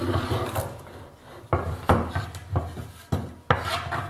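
Wooden boards sliding together on a workbench, then a run of about seven sharp clacks and knocks as plastic spring clamps are snapped onto the glued pair of boards.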